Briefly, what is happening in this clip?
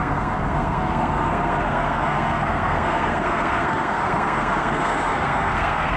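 Boeing 747-8F's four GE GEnx-2B turbofans running at taxi power.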